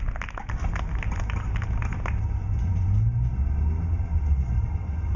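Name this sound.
applause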